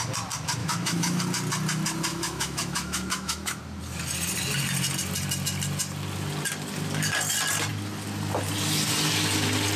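A fork beats eggs against a ceramic bowl, clicking about five times a second. About four seconds in, the egg is poured into a hot oiled wok and sizzles, and the sizzle grows louder near the end as the pan is tilted. A steady low hum runs underneath.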